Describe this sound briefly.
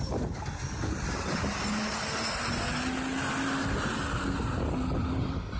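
Diesel rear-loader garbage truck driving past close by, its engine note and tyre noise loud.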